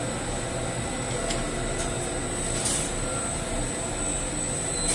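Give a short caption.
Steady mechanical noise of bakery machinery running, a rotating bread oven and a dough sheeter, with a thin high whine and scattered light clicks and taps of dough handling.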